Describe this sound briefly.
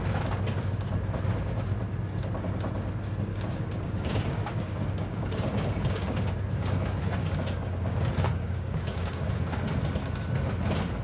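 Scania Citywide city bus heard from inside, near the front: the engine runs with a steady low drone as the bus drives along. Irregular light knocks and rattles come from the body and interior fittings over the road.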